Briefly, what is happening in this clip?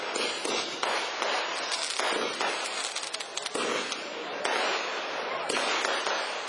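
Fireworks display.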